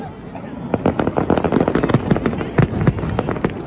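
Aerial firework shells bursting in a rapid barrage of bangs and crackles, thickening about a second in and thinning out just before the end.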